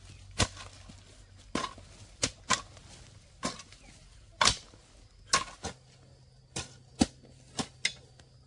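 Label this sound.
knocking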